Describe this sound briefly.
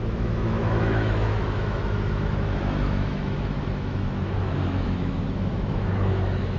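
Road traffic: motorbike and car engines running and passing.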